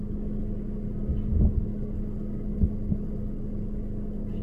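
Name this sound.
car engine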